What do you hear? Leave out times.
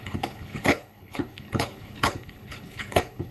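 Wet flour-and-water dough being squeezed and pressed by hand in a glass bowl.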